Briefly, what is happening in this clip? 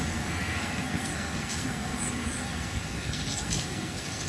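Dark-eyed juncos (Oregon race) giving short, sharp high call notes.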